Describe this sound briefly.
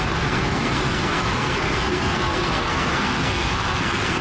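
Steady background noise of a large airport terminal hall: an even hiss with faint distant voices.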